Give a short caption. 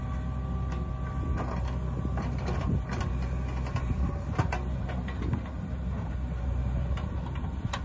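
JCB 3DX backhoe loader's diesel engine running steadily under load while the backhoe digs and swings earth, with a whine and a scatter of sharp knocks from the bucket and falling soil and stones.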